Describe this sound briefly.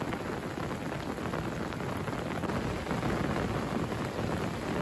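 Steady rain falling on foliage and a wet path.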